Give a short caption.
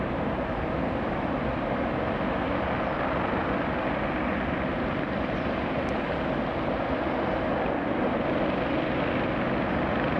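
Jet engines of a twin-engine wide-body airliner at takeoff thrust: a steady rushing noise as it rolls, lifts off and climbs away.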